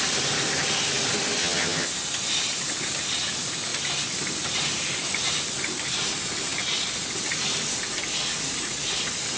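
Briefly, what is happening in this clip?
Glass-bottle rinsing and filling machine for beer and carbonated drinks running: a loud, steady hiss of spraying and air, with faint fine ticks.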